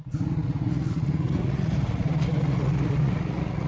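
Hyundai 1400 W electric pressure washer motor kicking in about a third of a second in and running steadily, with a rushing hiss of water, as the spray lance is twisted off the gun.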